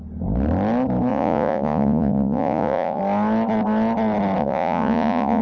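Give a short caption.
Maruti Suzuki Zen engines through custom aftermarket exhausts. First a car's revs fall away and it settles into a steady idle.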